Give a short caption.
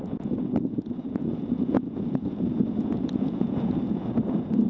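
Wind buffeting a helmet-mounted camera's microphone while cycling on a wet road, a steady rushing rumble with the hiss of tyres on wet tarmac. Frequent sharp ticks and knocks are scattered through it.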